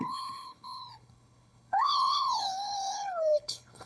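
A toddler's high-pitched, drawn-out "woo" vocalising, the pretend race-car noise she makes at play. One held note ends about a second in. A longer one starts about two seconds in, rises slightly, then slides down in pitch.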